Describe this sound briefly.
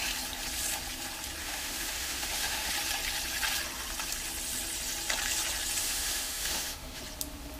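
Wet clay and water sloshing and swishing under wet hands on a spinning potter's wheel as the clay is opened and pulled up.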